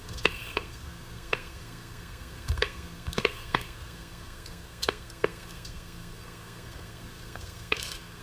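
Irregular sharp clicks from laparoscopic needle holders and graspers as their jaws open, close and meet while tying a suture knot, about ten in all with a soft knock about two and a half seconds in, over a steady low hum.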